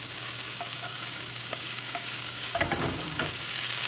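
Shredded hash browns sizzling in a nonstick frying pan, with a wooden spatula scraping and tapping in the pan as they are stirred and broken up. There is a louder clatter about two and a half seconds in.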